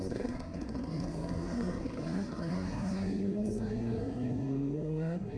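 Dirt bike engines revving: the pitch wavers and blips through the first half, then climbs steadily for a couple of seconds under acceleration, with a second, lower engine note running beneath it from about three and a half seconds in.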